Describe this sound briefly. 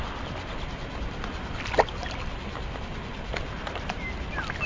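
A hooked trout splashing at the pond surface on a fly line.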